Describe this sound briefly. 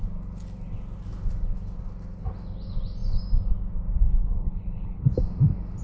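Small birds chirping outdoors.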